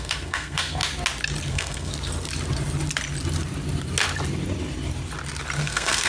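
A small hammer taps and cracks slabs of roasted multani mitti (fuller's earth clay): about five sharp clicks come quickly in the first second or so. Then the brittle pieces clink and scrape as they are handled, with one sharp crack about four seconds in and crackling near the end as a piece is snapped. A steady low hum runs underneath.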